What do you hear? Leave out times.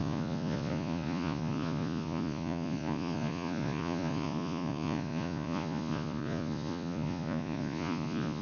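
Handheld butane blowtorch flame hissing steadily as it is passed over wet acrylic pour paint, with no breaks.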